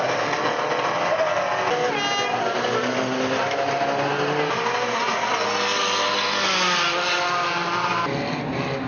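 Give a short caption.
Several banger racing cars' engines revving hard, their pitches rising and falling over one another.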